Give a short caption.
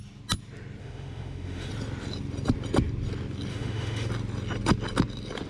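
Hammer striking the head of a steel rebar stake, driving it into soft dirt to make holes, in quick runs of sharp metallic blows.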